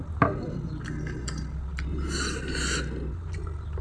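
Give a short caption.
A person eating by hand, chewing and smacking on chicken and rice, with a couple of sharp clicks, over a steady low hum.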